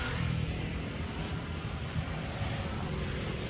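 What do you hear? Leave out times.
Street traffic of motorbikes and cars passing.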